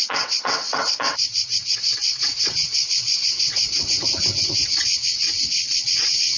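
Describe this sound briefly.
Crickets chirping steadily in a dense high trill.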